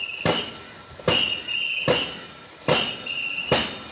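Rhythmic knocks about every 0.8 seconds, five in all, each with a short shrill whistle, keeping stroke time for the rowers of a Kerala snake boat.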